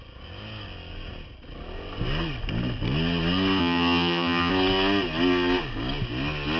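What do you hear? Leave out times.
Yamaha WR250F dirt bike's single-cylinder four-stroke engine revving up and down through a sandy creek crossing, with water splashing.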